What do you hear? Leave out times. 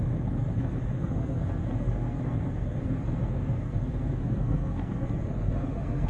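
HO-scale model camera train rolling steadily along the track, its wheels on the rails giving a constant rumble.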